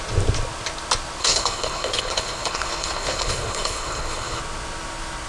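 Computer keyboard typing: a run of light key clicks as a password is entered, stopping about three and a half seconds in. After that only a faint steady hum remains.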